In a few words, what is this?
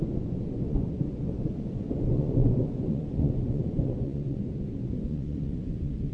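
thunder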